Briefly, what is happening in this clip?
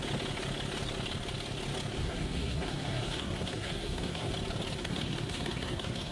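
Diesel locomotive running under power, heard from the moving train.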